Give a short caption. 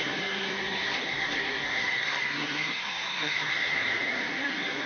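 Halo Capsule cordless vacuum cleaner's brushless motor running with a steady whine while its floor head is pushed back and forth over dirt on carpet, the pitch dipping briefly a few times.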